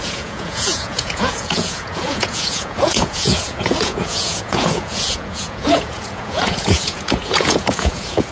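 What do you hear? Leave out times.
Water dripping and trickling from a black plastic spring-water hose, mixed with small scattered knocks and scrapes as the hose is handled among rocks.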